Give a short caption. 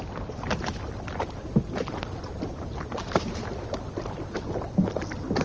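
Lake water lapping and splashing in small irregular slaps over a steady rush of wind and water.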